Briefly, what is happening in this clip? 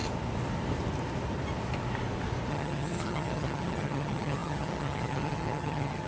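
Steady wind buffeting the microphone over choppy open water, a constant low rumble with a faint steady hum beneath it.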